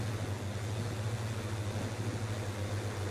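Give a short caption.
Quadcopter drone's electric motors and propellers humming steadily, picked up by the camera on the drone, with wind noise rushing over the microphone.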